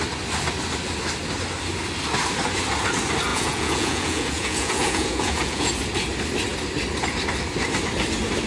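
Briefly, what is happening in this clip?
Norfolk Southern freight train of tank cars and covered hoppers rolling past: a steady rumble of steel wheels on rail with rapid, irregular clicking of wheels over rail joints.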